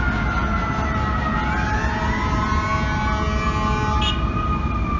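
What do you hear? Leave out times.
FDNY fire truck sirens wailing, each long tone sliding slowly down in pitch.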